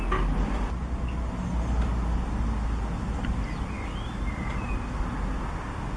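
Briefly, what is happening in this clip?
A steady low rumble with small birds giving several short, faint chirps and whistles over it.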